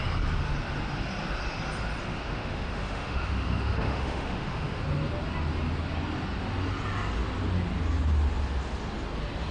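City street traffic: vehicle engines passing and idling make a low rumble that rises and falls. A short high beep comes right at the end.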